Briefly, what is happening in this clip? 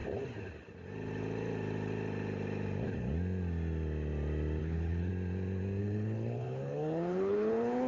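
2016 Yamaha R6's inline-four engine through a Toce 3/4 exhaust with the catalytic converters cut out, ridden on the road. It is repeatedly revved up and eased off.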